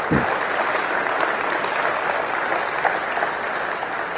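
Congregation applauding, a steady patter of many hands clapping.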